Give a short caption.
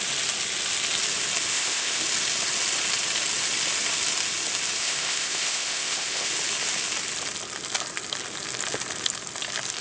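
Pork belly frying in a pan.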